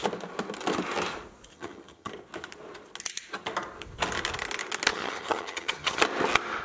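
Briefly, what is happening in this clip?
Plastic packaging and a cardboard box being handled: crinkling, rustling and tearing in irregular spurts, with scattered sharp clicks, as a boxed prize figure is unwrapped.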